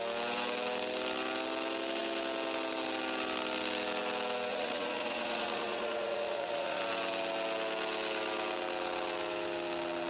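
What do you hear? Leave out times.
Federal Signal 3T22 dual-tone tornado siren.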